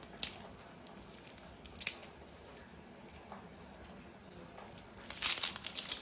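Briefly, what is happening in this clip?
Fingers peeling the dry skins off charred garlic cloves, with a few faint crackles.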